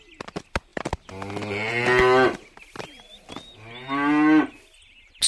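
Cow mooing twice: a long moo and then a shorter one. Birds chirp and a few sharp clicks sound around them.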